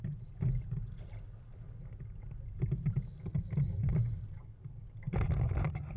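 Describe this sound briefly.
Water rushing and splashing along the hulls of a Prindle 16 catamaran under sail, with a deep wind rumble on the microphone.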